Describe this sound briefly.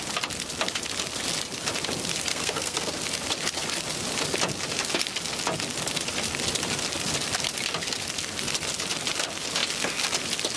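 Quarter-size hailstones and heavy rain pelting the vehicle, a dense, continuous clatter of sharp hits.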